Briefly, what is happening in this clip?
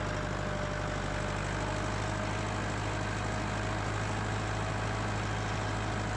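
An engine running steadily: a constant low hum with a fainter higher tone above it that wavers slightly in pitch.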